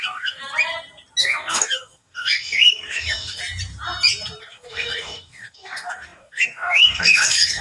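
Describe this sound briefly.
A mixed aviary of cage birds, among them ring-necked parakeets, mynas and magpie-robins, squawking, chirping and whistling over one another in overlapping calls with short pauses.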